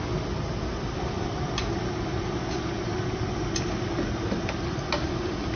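Long chopsticks clicking sharply against a steel wok a few times while stirring, over a steady hiss from the gas stove.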